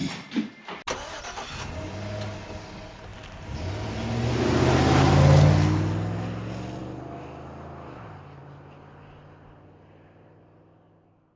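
A motor vehicle driving past: its engine sound builds to a peak about four and a half seconds in, then drops in pitch and fades away.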